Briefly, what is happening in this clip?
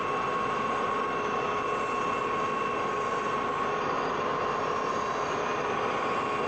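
Tool post grinder's electric motor and wheel spinning free inside the jaws of a slowly turning 3-jaw chuck on a 1953 Lodge & Shipley lathe, not yet touching the jaws. A steady machine hum with a high, even whine held throughout.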